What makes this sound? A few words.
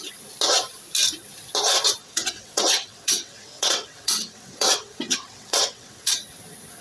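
wok stirring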